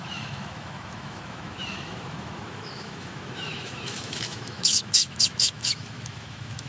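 Baby long-tailed macaque crying in short, squeaky calls that fall in pitch, about one every second or so. A little past the middle comes a quick run of five loud, shrill calls.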